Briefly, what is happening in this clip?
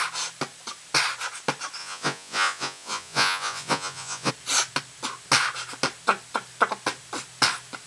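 Beatboxing: a rhythmic run of sharp percussive mouth sounds, clicks and short hissy hits.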